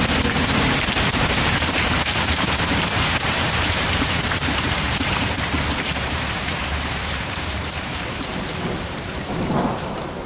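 Steady rain with scattered drop ticks, fading out gradually to nothing, with a brief rumble about nine and a half seconds in. The last of a siren's wind-down dies away right at the start.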